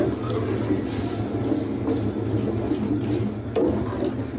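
A spoon stirring yogurt into a thick masala in a cooking pot: irregular wet, squelching liquid sounds, with one sharp knock about three and a half seconds in.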